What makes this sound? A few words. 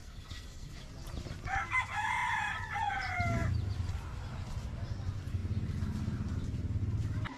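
rooster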